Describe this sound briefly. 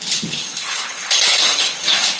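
Yorkshire terriers play-fighting, making dog noises, with many quick, sharp clicks and scrabbles of claws on a laminate floor.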